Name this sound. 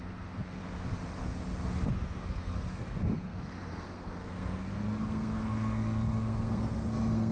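boat engine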